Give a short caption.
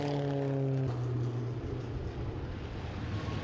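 Pilatus PC-9/A single-engine turboprops at takeoff power, heard as two loud passes. Each time the engine and propeller note slides down in pitch as the aircraft goes by.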